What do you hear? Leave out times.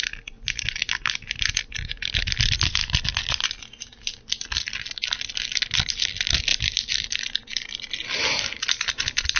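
Fidget Cube joystick worked close to the microphone, pushed in short flicks and rolled in circles: rapid runs of small plastic clicks and ticks with stretches of scratchy scraping.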